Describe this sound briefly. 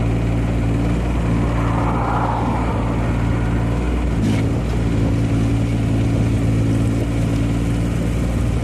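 JCB 8018 mini excavator's diesel engine running at a steady speed under light work.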